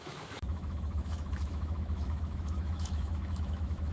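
A low, steady engine drone with a fast, even pulse, starting suddenly about half a second in.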